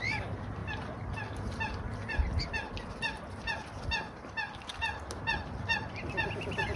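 A bird calling in a steady series of short, clear notes, about three a second, the calls coming faster near the end. A couple of soft low thumps come in between.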